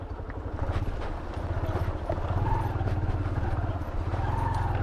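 Small single-cylinder motorcycle engine running at low revs, its steady firing pulses growing louder about half a second in.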